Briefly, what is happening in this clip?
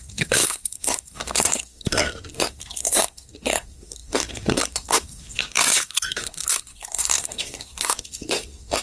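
Close-miked chewing of crunchy food.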